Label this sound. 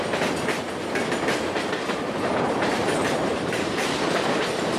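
train horn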